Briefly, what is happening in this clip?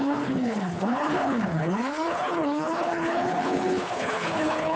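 A rally car's engine revving hard, its pitch climbing and dropping back again and again, with tyres squealing as the car slides.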